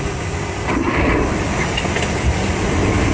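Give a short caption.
Sounds inside a car: a few light clicks and a loud thump.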